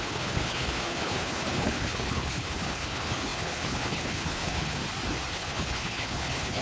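Waterfall cascading down rock ledges: a steady, even rush of falling water.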